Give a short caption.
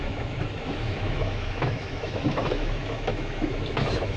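Inside the cab of a Mahindra Bolero Camper 4x4 pickup crawling over a rutted mud track: the diesel engine runs low and steady while the body and cabin fittings rattle, with many sharp irregular clicks and knocks as it lurches over the ruts.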